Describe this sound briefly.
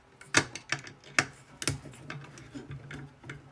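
Irregular small metallic clicks and taps as a screwdriver backs screws out of a circuit board's metal chassis and the board and screws are handled, over a faint steady low hum.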